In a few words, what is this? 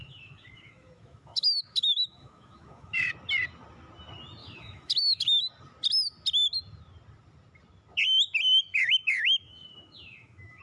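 magpie-robin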